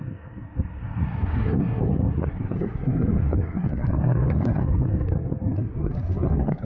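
Wind buffeting the microphone: a low rush that swells and dips in gusts.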